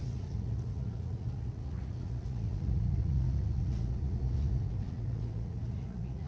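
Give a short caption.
Alexander Dennis Enviro500 double-decker bus heard from inside the saloon while on the move.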